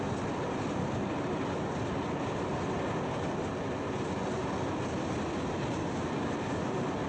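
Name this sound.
freight train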